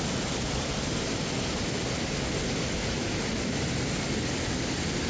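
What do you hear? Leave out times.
Waterfall cascades pouring into a pool, a steady rush of falling water.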